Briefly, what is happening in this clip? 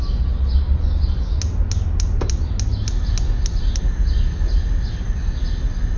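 Designed ambient soundscape: rapid high chirping repeating steadily over a low rumble, with a few faint clicks.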